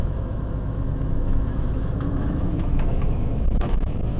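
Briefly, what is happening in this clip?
Mercedes-Benz Citaro G C2 articulated bus's diesel engine running steadily at idle.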